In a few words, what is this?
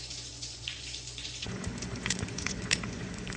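frying eggs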